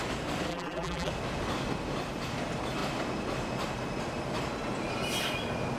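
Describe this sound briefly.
R142 subway train running along an elevated steel structure as it arrives: a loud, steady rumble with wheels clacking over the rail joints.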